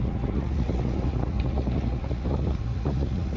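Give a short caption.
Wind buffeting the microphone of a camera on a road bike on a descent: a steady low rumble with scattered small ticks and rattles from the bike on the road.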